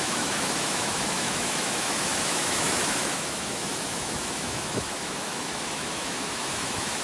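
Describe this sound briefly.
Ocean surf breaking and washing through the shallows: a steady rushing that swells louder a few times as waves break.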